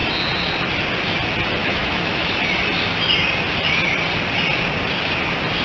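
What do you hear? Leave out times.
Birds chirping in several short bouts over a steady outdoor hiss.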